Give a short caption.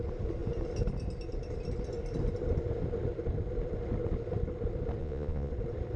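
Wind rushing over the microphone of a camera mounted on a Brompton folding bike ridden at racing speed, with road rumble from its slick tyres on tarmac and a steady hum.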